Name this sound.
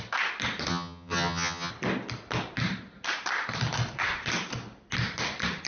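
tap dancing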